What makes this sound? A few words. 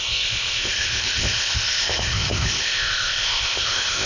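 insects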